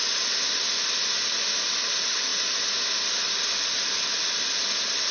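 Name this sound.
hot air station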